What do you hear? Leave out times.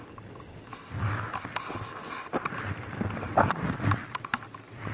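Footsteps crunching over frozen ground and patchy snow, in uneven bursts with sharp clicks.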